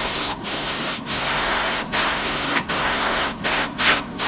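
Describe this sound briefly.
Compressed-air gravity-feed spray gun hissing as it sprays paint, breaking off briefly again and again between passes.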